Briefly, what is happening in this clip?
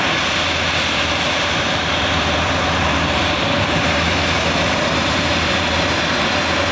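PD-14 turbofan engines of an MC-21-310 airliner running as it taxis: a steady, loud jet rush with a faint even whine.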